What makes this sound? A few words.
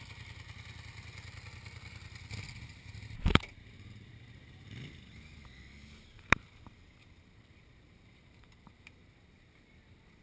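motorcycle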